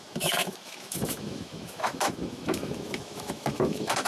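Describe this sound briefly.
Irregular knocks, clicks and clatter of hand tools and a wooden shed door panel being handled, with a tool belt rattling, over a low background rumble.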